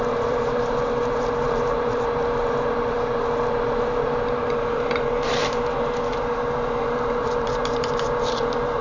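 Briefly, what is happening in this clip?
Steady hum of a small electric fan.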